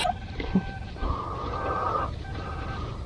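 Handheld metal-detecting pinpointer giving a faint alert tone as it is probed into wood mulch over a buried target. The tone strengthens about a second in, holds for about a second, then carries on weaker.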